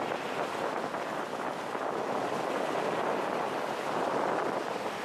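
Go-kart driving at speed, with a steady rush of wind over the kart-mounted camera's microphone covering the kart's running noise.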